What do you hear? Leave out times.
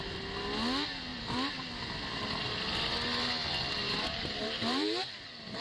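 Yamaha 700 triple snowmobile's three-cylinder two-stroke engine under way, its pitch climbing and falling again and again as the throttle is opened and eased off.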